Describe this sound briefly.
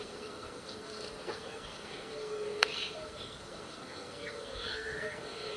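Marsh soundscape: many birds chirping and calling at a distance over a steady insect buzz.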